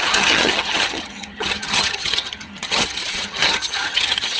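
Plastic parcel packaging being opened by hand: a courier mailer pouch crinkling and rustling in irregular crackles.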